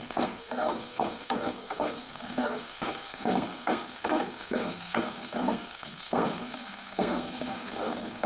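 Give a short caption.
Steel ladle stirring sliced onions, green chillies and whole spices as they fry in oil in a kadai.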